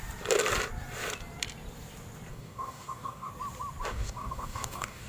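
A bird calling in a quick run of short, repeated chirping notes from about two and a half seconds in. Near the start, a couple of brief scuffing rustles are louder than the calls.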